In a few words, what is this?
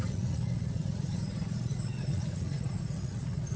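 vehicle engine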